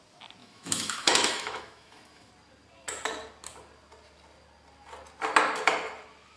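Handling noise: a circuit board salvaged from a TV and its wires being moved about on the bench, in three short bursts of clatter and rustle, about a second, three and five and a half seconds in.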